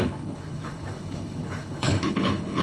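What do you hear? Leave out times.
Metal gas-hob pan supports being set down one by one onto the burners, clattering and knocking against the hob. There are about five short bursts of knocks.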